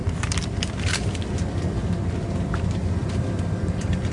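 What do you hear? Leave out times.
Steady low hum of shop background noise.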